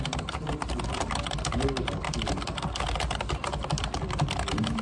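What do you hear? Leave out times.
Fast typing on a computer keyboard.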